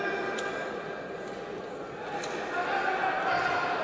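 Background murmur of voices in a large sports hall, growing louder in the last second or so, with two faint sharp clicks.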